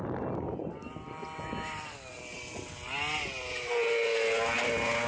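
Losi DBXL 1/5-scale RC buggy's engine being throttled, its note rising and falling. It dips quieter near the middle, then runs louder and steadier from about three and a half seconds in.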